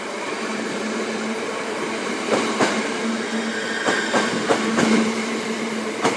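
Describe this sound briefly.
Class 379 Electrostar electric train running slowly past along the platform: wheels click repeatedly over rail joints and points, a high steady whine, and lower motor whines that fall in pitch as it slows.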